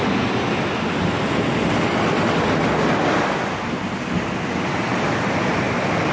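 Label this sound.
ocean surf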